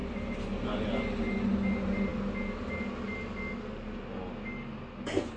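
Haier top-loading washing machine running on a test cycle: a steady motor hum with a faint high-pitched pulse about four times a second through the middle, and a short knock near the end.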